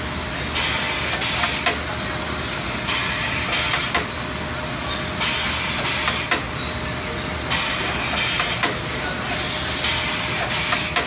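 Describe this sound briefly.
STEEN ST 828 poultry machine running steadily on chicken drumsticks.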